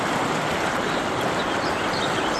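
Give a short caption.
Steady rush of a river running over fast, shallow riffles, with a few faint high chirps.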